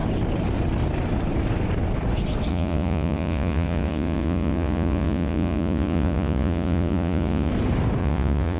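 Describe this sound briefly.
Go-kart engine running at speed on track, its pitch drifting up and down slightly, under a dense rushing noise.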